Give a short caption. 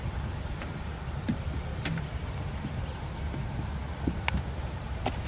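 A saddled mule picking its way over logs: a few scattered, sharp knocks of its hooves on wood and ground over a steady low rumble.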